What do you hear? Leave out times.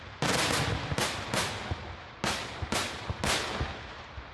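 Daytime aerial fireworks bursting in rapid, irregular salvos of loud bangs, each bang echoing briefly.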